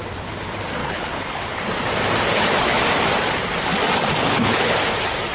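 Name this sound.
ocean waves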